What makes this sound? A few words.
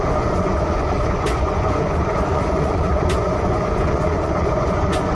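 wind noise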